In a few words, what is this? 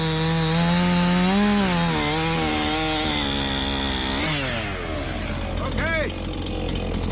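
chainsaw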